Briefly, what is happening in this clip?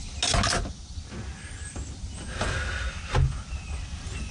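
Hands and a metal pick tool working in a boat's engine compartment.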